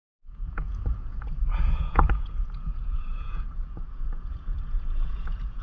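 Water sloshing and lapping around a camera held at the surface, half in the water, with a few sharp splashes. It starts suddenly about half a second in.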